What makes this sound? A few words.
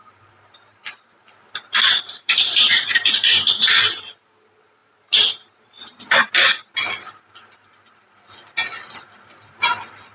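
spatula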